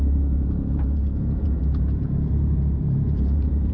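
Fishing boat's engine running with a steady low drone, with a few faint clicks over it.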